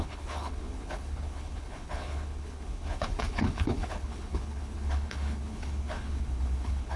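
A Chihuahua sniffing at a fleece blanket, faint snuffles and soft clicks, then a quick cluster of three or four sharp knocks about three seconds in as it passes close to the microphone.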